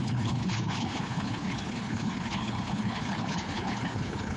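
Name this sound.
backhoe engine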